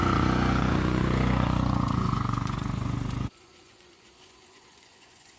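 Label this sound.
motorcycle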